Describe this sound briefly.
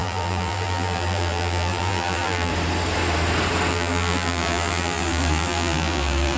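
Diesel engine of a Mitsubishi Fuso dump truck labouring up a steep dirt grade with a pickup in tow on a chain.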